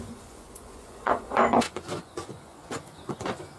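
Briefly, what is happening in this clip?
A few faint scratches from a steel pick scraping rust off a cast-iron hand plane part.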